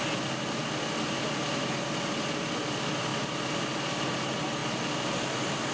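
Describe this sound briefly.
Steady engine noise of idling fire trucks and rescue equipment at a vehicle extrication, with indistinct voices of the crew.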